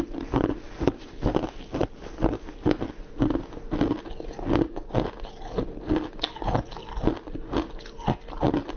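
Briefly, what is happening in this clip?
Close-miked chewing of a mouthful of shaved ice.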